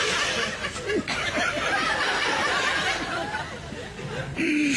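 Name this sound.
laughter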